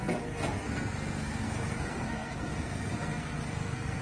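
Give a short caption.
Tajfun RCA 480 firewood processor running, a steady machine hum with sharp knocks now and then.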